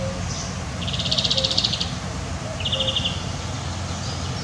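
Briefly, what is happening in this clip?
Songbirds singing.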